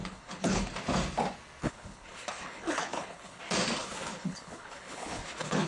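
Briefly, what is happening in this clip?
A series of knocks and thumps, like doors banging or bodies and objects bumping.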